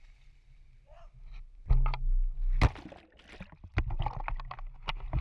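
Water splashing and sloshing close by: a loud splash about two seconds in, a sharp knock a second later, and more churning splashes with knocks from about four seconds on.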